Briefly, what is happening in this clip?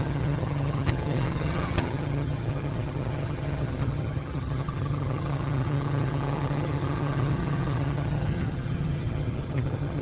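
Motorcycle engine heard from a camera mounted on the bike, running at low speed with its pitch rising and falling with the throttle.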